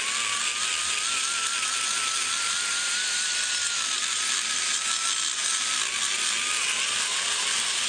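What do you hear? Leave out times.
Die grinder spinning a carbide burr as it cuts the aluminum in the exhaust port bowl of an LT-1 cylinder head: a steady high whine that wavers in pitch as the cutter loads, over a grinding hiss.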